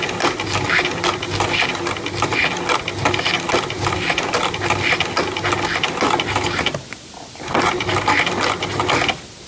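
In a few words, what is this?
sewing machine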